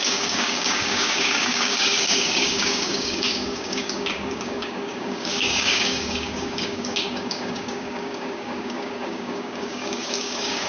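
Tempering of mustard seeds, dried red chillies and curry leaves sizzling in hot oil in a cast-iron kadai, with scattered crackles and a steel spoon stirring. The sizzle swells around two seconds in, again after three seconds and near six seconds.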